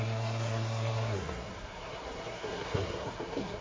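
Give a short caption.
Boat outboard motor running at a steady pitch.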